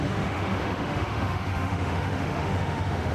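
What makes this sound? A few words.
haul truck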